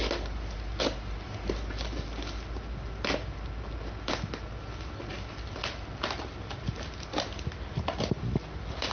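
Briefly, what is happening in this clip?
Razor blade cutting and tearing through a parcel's plastic wrapping and packing tape, with plastic crinkling and sharp irregular clicks and snaps.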